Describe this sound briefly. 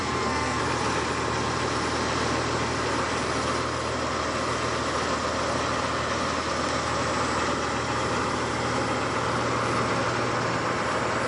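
Semi truck's diesel engine idling steadily, with a deep, even low hum.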